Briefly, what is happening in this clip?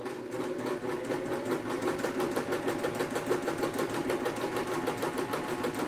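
Electric household sewing machine stitching a seam along a fabric strip.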